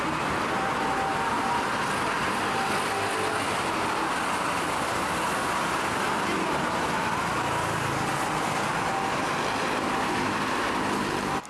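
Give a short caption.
Steady road traffic noise from cars and motorbikes on a busy city street, a continuous rumble without a break.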